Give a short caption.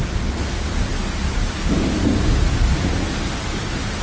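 Thunderstorm: deep rolling thunder rumbles over a steady hiss of rain. The rumble swells several times.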